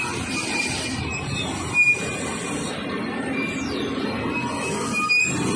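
Heavy dump trucks running in convoy over a rough dirt road: a steady rumble of diesel engines and rolling tyres, with several brief high squeals, the loudest about one and a half seconds in.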